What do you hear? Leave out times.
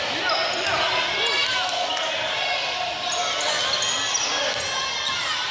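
Basketball game sounds in a gym: the ball dribbling on a hardwood court under constant shouting and chatter from players and spectators.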